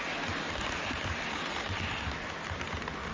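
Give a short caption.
HO scale model trains rolling over plastic-based KATO Unitrack: a steady rush of metal wheels on rail with a patter of fine clicks.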